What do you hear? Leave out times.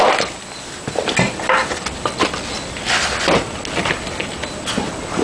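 Axe blows splitting black locust firewood on a chopping block.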